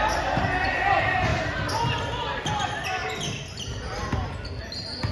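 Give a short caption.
A basketball bouncing on a hardwood gym floor during play, irregular dribbles and thuds, with indistinct voices echoing in the large gym.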